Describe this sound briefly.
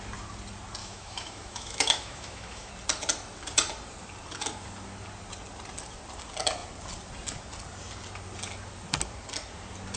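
Dog gnawing on a bone.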